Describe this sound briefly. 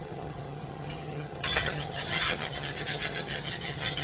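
Metal teppanyaki spatulas scraping on the steel griddle plate in quick repeated strokes as they slide under the edge of an omelette.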